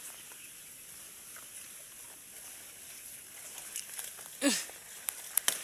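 Taro leaves and stalks rustling as a hand gathers taro shoots. About four and a half seconds in there is a short squeak that slides down in pitch, followed by a few sharp snaps.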